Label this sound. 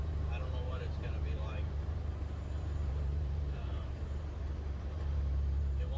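truck engine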